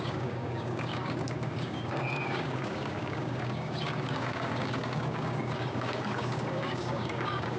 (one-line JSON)
{"title": "Lithuania - Middle of the Harbour", "date": "2016-07-26 18:05:00", "description": "Recordist: Saso Puckovski\nDescription: Middle of the harbour between a restaurant and a crane. Harbour bell, wooden boats crackling and tourists passing by. Recorded with ZOOM H2N Handy Recorder.", "latitude": "55.30", "longitude": "21.01", "timezone": "Europe/Vilnius"}